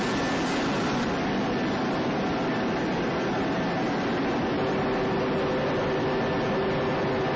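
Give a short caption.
Snack-food production machinery running.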